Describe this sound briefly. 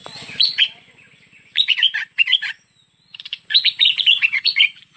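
Stripe-throated bulbul calls.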